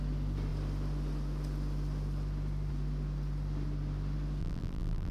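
A steady low hum over a soft, even hiss, unchanging throughout.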